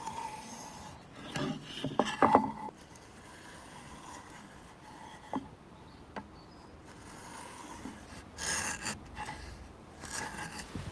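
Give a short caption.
A wooden marking gauge's steel pin scratching along a hardwood board, in short scraping strokes, broken by three clusters of quick, sharp knocks as the gauge and board are handled.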